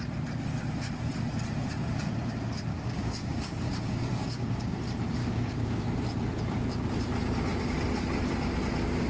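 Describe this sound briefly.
Claas Tucano 320 combine harvester running steadily while harvesting wheat: a loud engine drone with the noise of threshing and straw spreading.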